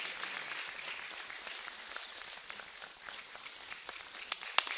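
Audience applauding, a steady patter of many hands. Near the end a few sharper, louder claps stand out.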